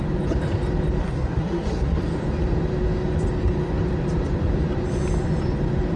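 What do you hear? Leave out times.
Airbus A320 cabin noise while taxiing: a steady low rumble from the rolling aircraft with the engines' even hum running under it.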